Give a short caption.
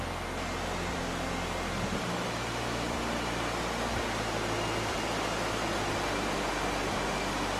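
Steady rush of river water spilling over a mill dam and shoals.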